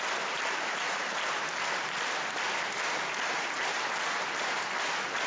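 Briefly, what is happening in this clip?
Concert-hall audience applauding loudly and steadily, the clapping falling into a regular beat of unison claps.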